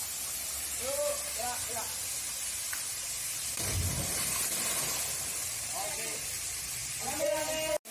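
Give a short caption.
A person jumping from a rock ledge into a waterfall pool.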